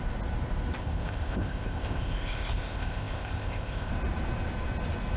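Amtrak Acela Express train running: a steady low rumble of rail noise with a faint steady high whine over it, and a single sharp click just after the start.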